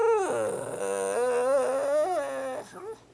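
A pug whining for a treat: one long, wavering, pitched whine lasting about three seconds, then a brief short one just after.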